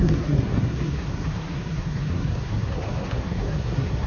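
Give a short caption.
Thunderstorm: steady rain with rolling thunder.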